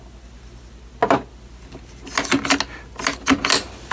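Sharp clicks and clacks of a Ruger 10/22 rifle being handled during a safety check: one click about a second in, then a quick irregular run of clicks as the hand works at the action by the bolt.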